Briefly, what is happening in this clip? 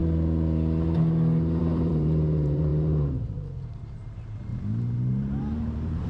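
Four-wheel-drive engine revving hard under load as it climbs a slippery clay and mud slope. The engine note rises, dips briefly.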